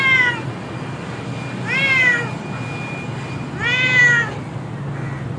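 A tabby cat meowing three times, about two seconds apart, each meow short and rising then falling in pitch.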